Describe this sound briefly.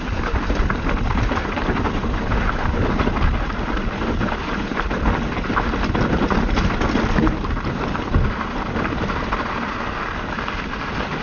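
Mountain bike riding over a loose, rocky gravel trail: continuous tyre crunch on stones, mixed with many small clicks and rattles from the bike.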